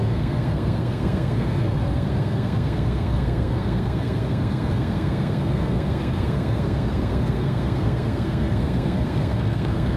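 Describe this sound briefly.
Steady roar inside the cabin of an Embraer 170 regional jet: turbofan engines and airflow, heavy in the low end.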